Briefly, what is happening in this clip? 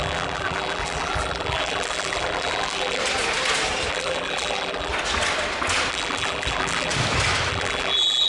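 Sports-hall ambience during an indoor futsal match: a crowd murmuring and calling out, with scattered sharp knocks of the ball being kicked and bounced on the court.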